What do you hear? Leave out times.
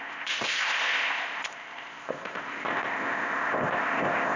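Martini-action .310 cadet rifle firing.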